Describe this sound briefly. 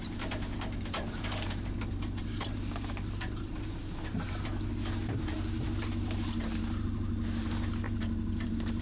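A boat's engine running steadily, heard from inside a sailboat's cabin.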